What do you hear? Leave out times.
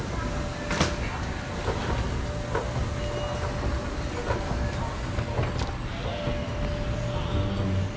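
Airport terminal hall ambience: a steady low rumble of building and crowd noise with indistinct voices, a faint intermittent tone, and a few sharp clicks or knocks.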